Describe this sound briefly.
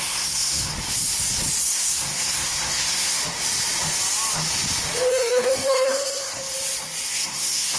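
Steam hissing from the open cylinder drain cocks of Puffing Billy's NA class narrow-gauge tank locomotive 8A as it starts away, clearing condensate from the cylinders.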